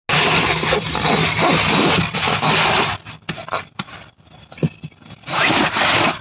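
Nylon sleeping bag rustling and rubbing as it is spread out, in two long spells of rustling with a short knock between them.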